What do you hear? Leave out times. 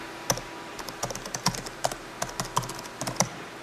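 Computer keyboard typing: scattered single key clicks at an uneven pace, the soundtrack of a played video in which a chat message is typed out.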